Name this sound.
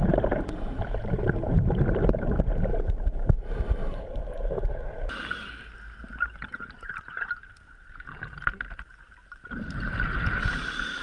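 scuba bubbles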